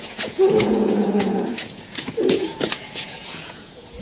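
A dog making a short vocal sound lasting about a second, then a briefer one a second later, with a few faint clicks and knocks around it.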